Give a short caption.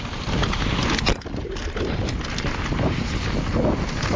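Wind buffeting the camera microphone, with tyre rumble and rattle from a Giant Reign E+1 electric mountain bike riding fast down a rough trail.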